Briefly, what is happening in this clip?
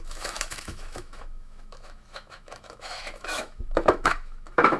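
Plastic shrink wrap crinkling and tearing off a trading-card box.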